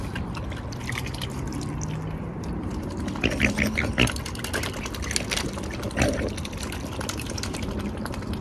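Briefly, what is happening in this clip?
Swans and cygnets dabbling for seeds in shallow water, their bills sifting and slurping with small irregular splashes and drips.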